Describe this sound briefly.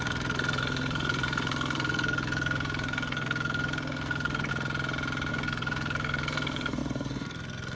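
Single-cylinder diesel engines of two-wheel walking tractors running under load as they haul rice sacks through mud.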